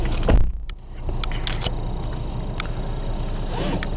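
A loud knock about half a second in, then the steady noise of a car idling in the entrance of an automatic car wash bay, with a few light clicks.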